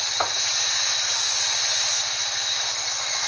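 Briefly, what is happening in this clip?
Sawmill band saw running, its blade ripping a long wooden plank fed along the table: a steady, loud, high-pitched hiss and whine.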